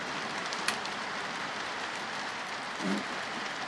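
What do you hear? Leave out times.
HO scale model freight train rolling across a model truss bridge: a steady rolling hiss.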